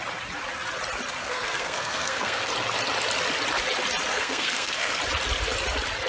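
Small creek running, a steady rush of water that swells toward the middle and fades again near the end.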